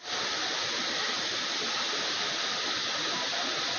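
Steady rushing of a cascading waterfall pouring over rock ledges into a pool. The sound cuts out for a moment just after the start, then comes straight back.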